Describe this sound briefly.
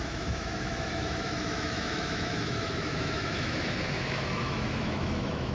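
City street ambience.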